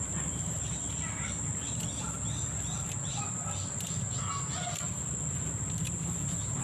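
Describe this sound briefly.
Steady high-pitched drone of insects such as crickets in garden vegetation, with a few faint short calls now and then.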